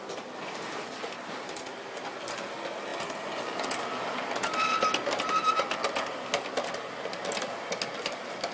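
LGB G-scale model steam locomotive and its cars running on brass track: a light motor whir with irregular clicks from the wheels on the rails, and two brief squeaks about four and a half seconds in.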